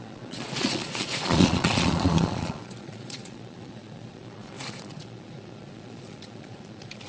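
Cardboard egg-crate flats in a plastic tub being shifted by hand: rustling and crackling for about two seconds, loudest near the middle of that stretch with some low bumping, then a few faint scratches and ticks.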